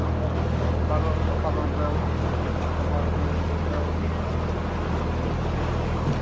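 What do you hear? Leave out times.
Canal tour boat's engine running with a steady low hum, over a wash of water and wind noise.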